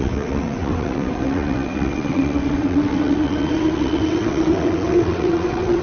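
JR 201 series electric commuter train pulling out and picking up speed: its motors give a whine that rises slowly in pitch over a steady rumble of wheels on the rails.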